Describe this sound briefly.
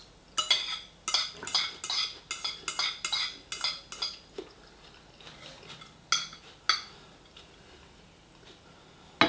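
A metal fork clinking and scraping against a dish while someone eats, with quieter chewing in between.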